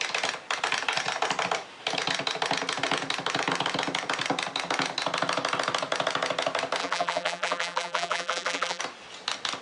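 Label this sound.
wind-up toy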